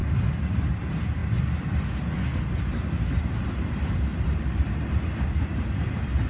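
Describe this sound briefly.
CSX intermodal freight train's double-stack container well cars rolling past, a steady low rumble of steel wheels on rail.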